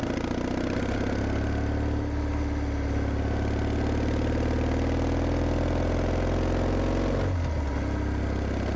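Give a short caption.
Kawasaki W650 air-cooled parallel-twin engine under way, its pitch rising as it pulls through a gear.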